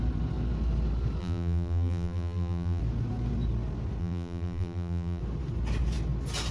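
Tokyu Setagaya Line 300 series tram heard from inside the car, a steady low rumble as it slows to a stop at a platform. A few sharp clicks come near the end.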